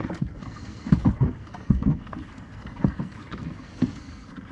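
Small waves lapping against a boat's hull: irregular low slaps and knocks at uneven intervals.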